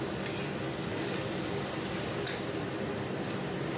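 Bell peppers and mushrooms sizzling steadily in a steel wok, with two light clicks of the metal spatula against the pan.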